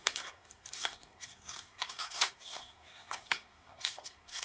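Paper crinkling and rustling in short, irregular crackles as glued paper tabs are folded and pressed into place by hand.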